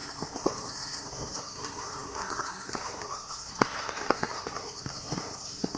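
Steady rain falling, a continuous hiss with scattered sharp ticks of drops striking nearby surfaces.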